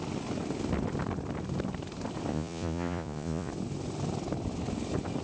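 CH-53E Super Stallion helicopter hovering low overhead, a steady heavy rotor and turbine din. Gusts of rotor downwash buffet the microphone.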